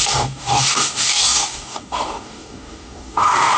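Mechanical pencil drawing straight lines on paper along a ruler: several separate strokes, the longest one near the end.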